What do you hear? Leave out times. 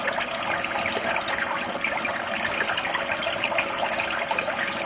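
Water splashing and trickling steadily as a pump forces it up through a homemade fluid bed gold concentrator.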